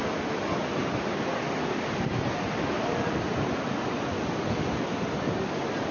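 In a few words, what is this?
weir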